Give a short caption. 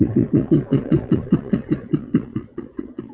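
A man laughing.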